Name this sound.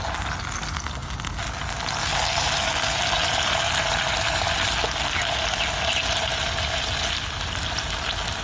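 frying bacon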